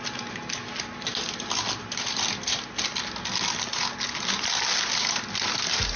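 Aluminium foil lining a baking dish crinkling and rustling in irregular bursts as hands rub seasoning into a raw whole chicken.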